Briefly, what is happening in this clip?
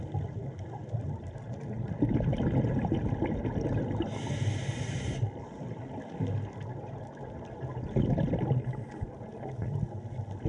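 Scuba breathing heard underwater through the regulator: three short hisses of air drawn through the demand valve, between longer low gurgles of exhaled bubbles.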